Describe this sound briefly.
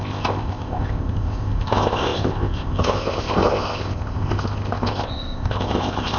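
Water splashing and sloshing in several irregular bursts.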